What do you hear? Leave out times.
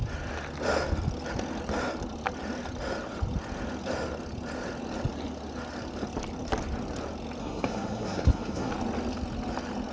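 Mountain bike rolling fast down a dirt trail: steady tyre and rolling noise with frequent short knocks and rattles from the bike over bumps.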